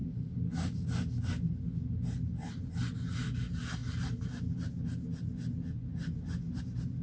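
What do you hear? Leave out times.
Pencil scratching on sketchbook paper in faint, quick repeated strokes that come in runs with short pauses.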